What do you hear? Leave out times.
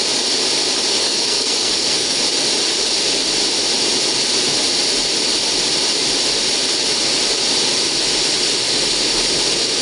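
Water pouring over a low dam's spillway into the river: a loud, steady rush of falling water.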